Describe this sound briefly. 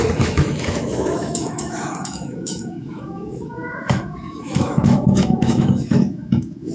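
Screwdriver turning small screws into the metal frame of a copier's control-panel LCD mount: faint scattered clicks and scrapes of tool and parts being handled.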